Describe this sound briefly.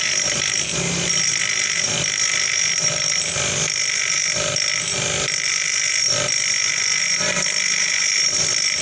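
Bench grinder's wheel spinning with a metal ring held against it, giving a steady high-pitched whine.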